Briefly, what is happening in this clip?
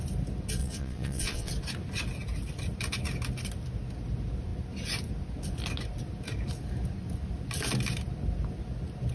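Thin 26-gauge weaving wire being pulled through and wrapped by hand around a bundle of base wires: faint, scattered scratches and ticks of wire rubbing on wire.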